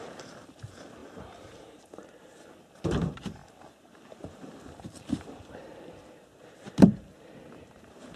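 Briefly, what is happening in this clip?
Firewood logs knocking against one another as they are handled and set down on a pile.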